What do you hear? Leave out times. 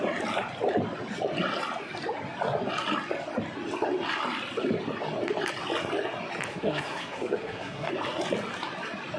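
Canoe paddles dipping and pulling through river water, with splashing, dripping and water rushing along the boat's hull.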